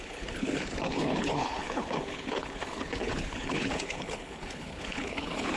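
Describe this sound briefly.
Mountain bike rolling downhill over a grassy, stony trail: tyres running over grass and loose stones, with the bike rattling and knocking sharply over the rough ground and a low rumble underneath.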